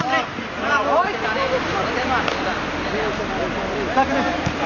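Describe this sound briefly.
Players shouting and calling to each other during a small-sided football match, with occasional thuds of the ball being kicked on artificial turf.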